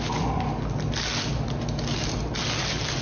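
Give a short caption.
Plastic packaging being pulled off and unwrapped, crinkling and rustling in irregular spells.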